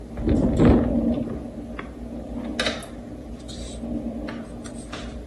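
Steady low hum of reef-tank equipment with scattered light clicks and handling rustles, the loudest about half a second in, as the target-feeding tube is worked in the tank.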